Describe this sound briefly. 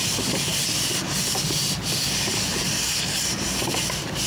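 Hands rubbing the back of a sheet of paper laid over a paint-inked printing plate, burnishing it down to transfer the paint: a steady soft papery rubbing with brief breaks and a few faint ticks.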